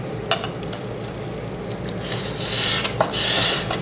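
Bone folder rubbed back and forth over microfine glitter pressed into sticky tape on a cardstock panel, burnishing the glitter down: a faint scratchy rubbing that grows louder in the second half, after a couple of light ticks in the first second.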